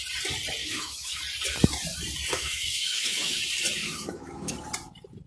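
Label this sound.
frying food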